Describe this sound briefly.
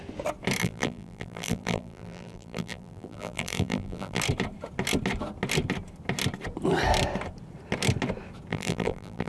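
Hand ratchet wrench clicking in bursts of rapid clicks with short pauses, tightening hardware during a diesel bunk heater install.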